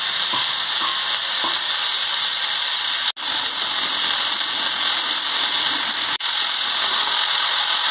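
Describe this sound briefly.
Sliced shallots frying in oil in an aluminium wok with a steady high sizzle, stirred and scraped with a metal spatula.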